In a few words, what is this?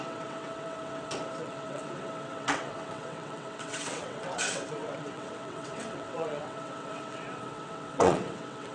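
hammer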